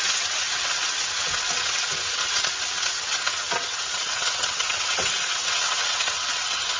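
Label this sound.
frying meat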